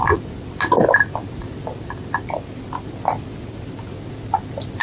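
Close-miked drinking from a cup: a few gulps and swallows, the loudest cluster about a second in, followed by scattered small wet mouth clicks.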